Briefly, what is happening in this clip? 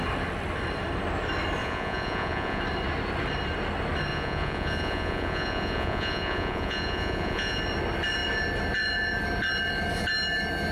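Double-stack container cars of an intermodal freight train rolling past close by: a steady, loud rumble of steel wheels on rail.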